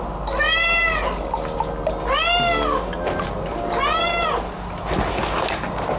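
Scottish fold cat meowing three times, each long cry rising and then falling in pitch. These are plaintive calls from a cat left home alone. A few light clicks follow after the third cry.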